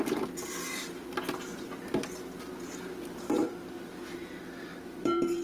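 A spatula scraping sugar out of a mixing bowl into a steel stock pot, with scattered taps and knocks of the bowl and spatula against the pot. Near the end a sharper knock sets the pot ringing briefly.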